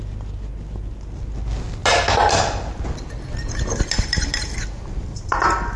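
Ceramic bowls and a fork clinking against a stainless-steel mixing bowl while ingredients are tipped in: a sharp ringing clink about one and a half seconds in, a few light taps, and another clink near the end.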